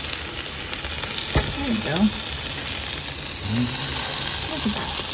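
Steaks sizzling over hot charcoal on the steel grates of a tabletop grill, a steady frying hiss, with a sharp tap of metal tongs about one and a half seconds in.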